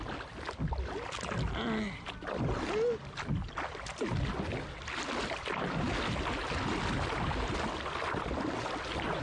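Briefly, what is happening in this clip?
Kayak paddle strokes splashing as the boat is paddled upstream against the current, over the steady rush and ripple of river water.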